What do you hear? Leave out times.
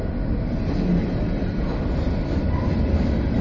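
Freight train cars, container flatcars and covered hoppers, rolling past close by: a steady loud rumble of steel wheels on the rails.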